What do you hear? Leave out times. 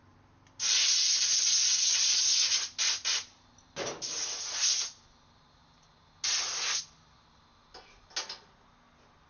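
Compressed air hissing in bursts to blow debris off a drilled metal plate.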